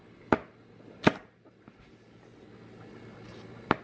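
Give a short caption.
Chef's knife chopping celery stalks on a granite countertop.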